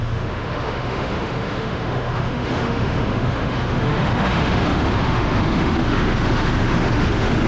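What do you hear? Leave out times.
Toyota Hilux driving along a rough dirt track.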